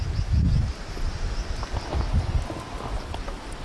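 Wind rumbling on the microphone of a handheld camera, with a bump about half a second in and a faint run of high chirps in the first second.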